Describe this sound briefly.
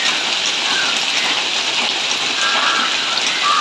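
Steady rain falling on dense foliage, an even hiss.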